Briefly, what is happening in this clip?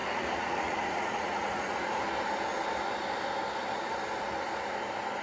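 BISSELL ProHeat 2X Revolution upright carpet cleaner running on a rug: the steady whir of its suction motor and brush roll.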